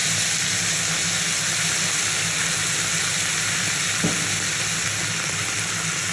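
Sliced onion, capsicum and green chillies sizzling in a hot frying pan just after soy sauce is added, stirred with a wooden spatula. One sharp knock about four seconds in.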